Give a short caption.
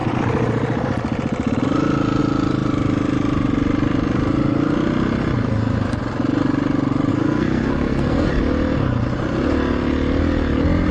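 KTM 350 EXC-F single-cylinder four-stroke dirt bike being ridden, its engine note rising and falling with the throttle.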